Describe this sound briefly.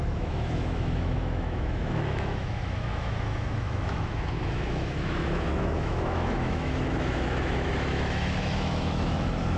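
Motorcycle being ridden at low speed.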